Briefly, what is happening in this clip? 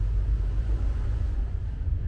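A river tourist boat's engine running with a steady low rumble as the boat comes alongside the pier.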